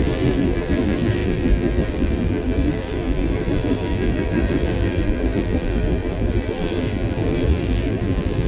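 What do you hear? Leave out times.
Train rolling past at close range, its wheels clattering steadily over the rails, with faint high squeals now and then.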